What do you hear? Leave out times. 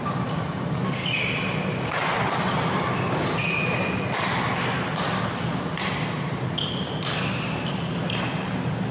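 Badminton rally: rackets striking the shuttlecock again and again in sharp knocks that echo in the hall.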